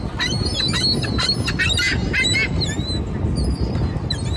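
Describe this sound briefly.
A flock of gulls calling.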